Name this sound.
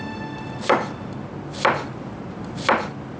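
knife chopping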